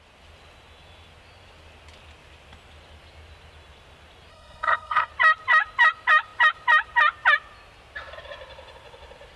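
Turkey yelping: a loud, evenly paced series of about eleven yelps lasting nearly three seconds, starting about halfway through, followed by a fainter, rougher turkey call near the end.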